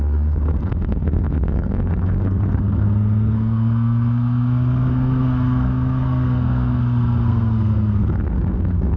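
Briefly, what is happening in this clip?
Go-kart engine running under load, its pitch falling as it slows and climbing again as it accelerates, several times over.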